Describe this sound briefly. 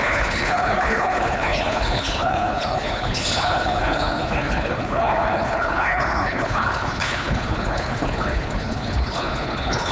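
A basketball bouncing on the hardwood court of a large gym, with scattered sharp knocks under a steady background of crowd voices and chatter.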